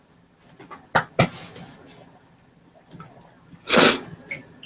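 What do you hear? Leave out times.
A woman's quiet breaths.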